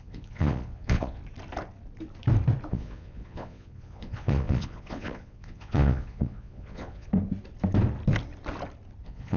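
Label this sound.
plastic bottle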